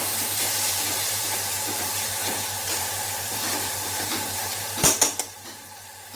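Spice paste of tomato, onion and ground spices sizzling in oil in a metal kadai while a metal spatula stirs and scrapes it, the masala being fried down. About five seconds in come two sharp knocks of the spatula against the pan, and the sizzle is quieter after them.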